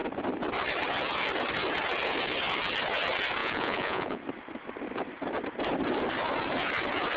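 Loud, steady rushing of wind buffeting the microphone, with crackles, easing for a moment a little past the middle before rising again.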